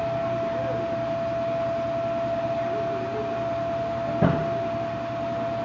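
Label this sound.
hum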